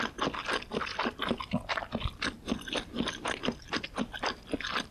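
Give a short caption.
Close-miked chewing of soft Korean fish cake (eomuk) soaked in spicy broth.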